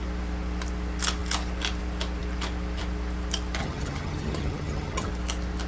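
Eating crisp deep-fried whole tilapia: scattered sharp crackles and mouth clicks, a dozen or so at uneven intervals, as the fried fins and bones are pulled apart and chewed, over a steady low hum.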